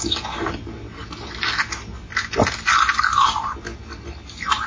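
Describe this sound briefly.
Ice being bitten and chewed: a continuous run of sharp, irregular crunches as pieces of frozen ice crack between the teeth, coming in louder clusters with short lulls of softer chewing between them.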